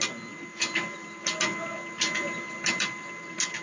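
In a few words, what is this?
oil expeller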